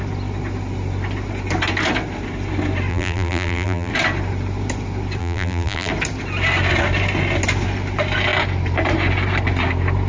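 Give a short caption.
JCB 3DX backhoe loader's diesel engine running steadily while its backhoe bucket digs into stony soil.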